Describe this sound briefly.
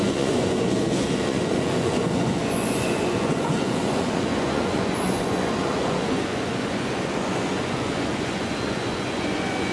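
Electric trains running slowly through a station.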